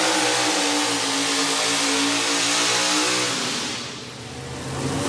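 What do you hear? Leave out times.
Econo Rod pulling tractor engines running at full throttle while dragging a weight-transfer sled.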